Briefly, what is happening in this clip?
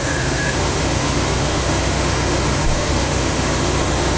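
1985 Oldsmobile Cutlass 442's V8 engine idling steadily, running again after 22 years parked.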